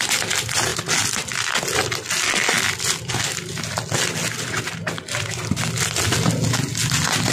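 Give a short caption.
Plastic bubble wrap crinkling and crackling as hands pull it open and peel away the sticky tape holding it shut. It comes in irregular bursts with a few short pauses.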